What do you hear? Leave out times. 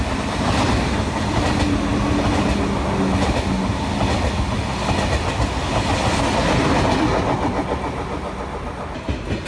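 Eurostar Class 373 high-speed trainset rolling past, its wheels clicking over the rail joints.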